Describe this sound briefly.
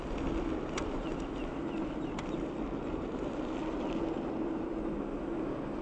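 Ninebot Max G30P electric kick scooter riding along: a steady hum from its hub motor over the rushing noise of tyres on asphalt and wind.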